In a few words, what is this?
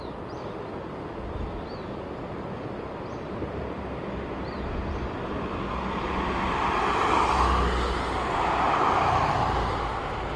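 train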